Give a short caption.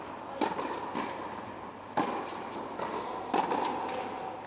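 Tennis ball being struck back and forth by racket strings in a baseline rally.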